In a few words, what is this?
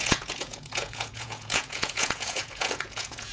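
card pack wrapper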